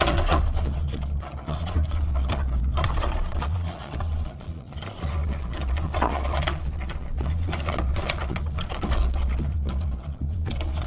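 Handling noise from servo wires and a 3D-printed plastic model-airplane fuselage being worked by hand on a table: irregular clicking, rubbing and light knocks over a low rumble.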